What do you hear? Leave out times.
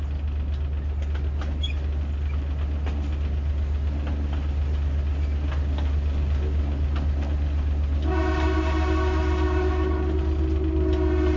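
GMD-1 diesel locomotive's air horn sounding a multi-note chord.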